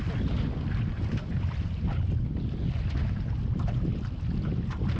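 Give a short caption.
Heavy wind buffeting on the microphone over rushing, splashing sea water along an OC1 outrigger canoe's hull in choppy water.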